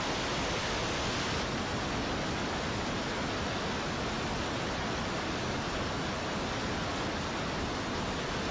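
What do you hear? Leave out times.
Loud, steady rushing noise from a model jet in flight, its engine and the airflow over it overloading the onboard camera's microphone.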